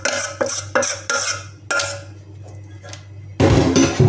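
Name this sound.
spoon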